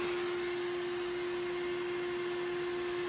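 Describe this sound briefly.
Vacuum cleaner running steadily through a hose with a crevice tool, a constant hum over a rushing hiss, sucking up dog hair from car upholstery.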